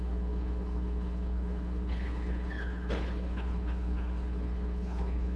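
Steady electrical mains hum, a low 60 Hz buzz with its overtones, on the broadcast audio feed. A sharp click comes about two and a half seconds in, followed by a few fainter ticks.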